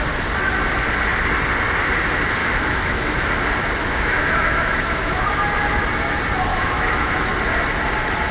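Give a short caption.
Ice-rink ambience from youth hockey game footage: a steady, dull low hum with faint, indistinct voices from the stands and the ice now and then.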